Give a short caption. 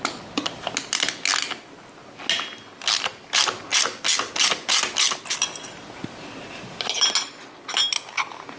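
Screwdriver undoing the screws of the ignition timing sensor and its rotor cup in a Harley Sportster's cam cover.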